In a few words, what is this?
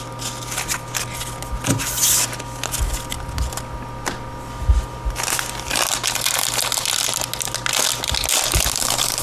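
pack wrapper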